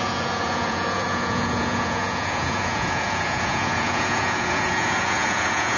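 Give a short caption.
Mount Washington Cog Railway locomotives running close by: a steady engine drone with a strong hiss across the high end.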